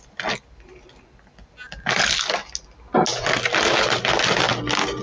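Plastic snack bag crinkling as it is handled and pulled open: a few short crackles about two seconds in, then continuous crinkling from about three seconds in.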